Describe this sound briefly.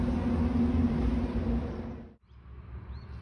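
A lorry passing on the road close by: a steady engine hum over tyre and road rumble.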